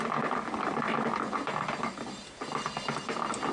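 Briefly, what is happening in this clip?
Hand-cranked homemade wooden yarn winder turning: its wooden gear teeth mesh in a rapid run of clicks as yarn is wound onto the spindle.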